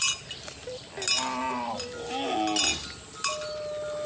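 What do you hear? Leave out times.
Bells on cattle clinking irregularly as the herd moves.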